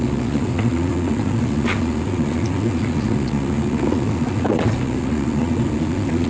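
Kittens pawing and climbing on a cardboard box, giving a few light taps and one sharper knock a little past halfway, over a steady low hum.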